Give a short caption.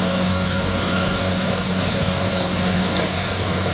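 Kubota DC-68G combine harvester running steadily as it cuts rice, its diesel engine a loud, even drone, with faint whining tones from the machine coming and going.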